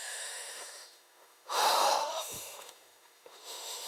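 A hiker's heavy breathing close to the microphone: three noisy breaths, the middle one the loudest.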